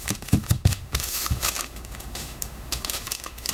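Foil trading-card packs being handled on a table: a quick run of light clicks and taps in the first second and a half, with foil wrappers crinkling.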